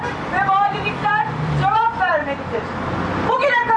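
A woman speaking through a megaphone in short phrases with pauses, over a low steady hum.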